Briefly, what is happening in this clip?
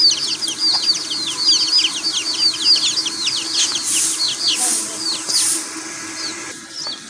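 Small birds chirping rapidly.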